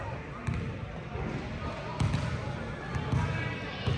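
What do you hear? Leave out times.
Basketball game in a large gym: the ball bouncing on the court, with players and spectators calling out throughout.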